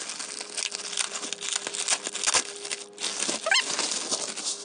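Clear plastic zip-top bag crinkling and rustling as it is pulled open and handled, with scattered sharp clicks and a short rising squeak about three and a half seconds in.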